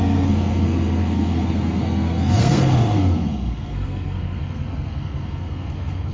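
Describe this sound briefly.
LLY Duramax 6.6-litre V8 turbodiesel starting up and running.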